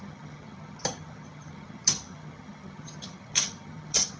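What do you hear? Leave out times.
Casino chips clicking against each other and onto a felt craps layout as bets are set out and pressed.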